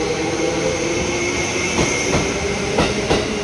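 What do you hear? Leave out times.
A 211 series electric multiple unit pulling away from a station platform. Its motors whine, rising in pitch as it gathers speed, and its wheels clack over rail joints.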